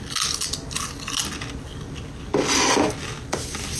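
Biting and chewing a Pringles potato crisp close to the microphone: a few short, sharp crunches, with the loudest crunching a little before the end.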